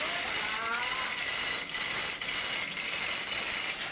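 Steady, loud engine-room machinery noise with a constant high whine. About half a second in, a man gives a short, rising drawn-out call over it.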